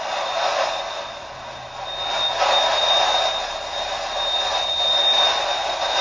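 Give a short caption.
Modified pulling tractor's engine running hard under load as it drags the weight sled, heard as a thin, rough noise that swells and fades several times, with a steady high whine over it.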